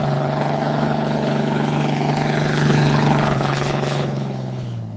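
Straight-piped 6.7-litre Cummins diesel exhaust of a 2019 Ram 2500 running steadily and loud, swelling slightly about three seconds in, then fading away near the end.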